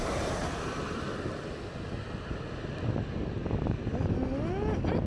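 Jet airliner's engine noise fading away just after it passes low overhead with its landing gear down, leaving a low rumble and wind buffeting the microphone. Near the end, a voice calls out with a rising, then held tone.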